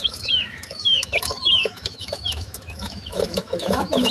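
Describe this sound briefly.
Three-month-old francolin chicks calling with many short, high, falling chirps and soft clucks all the way through while they peck at dry soil, with scattered light taps and scratches.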